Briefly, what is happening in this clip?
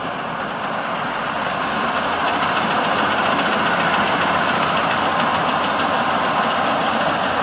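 Maxxi Bimo crawler rice combine harvester running steadily while it cuts and threshes standing rice.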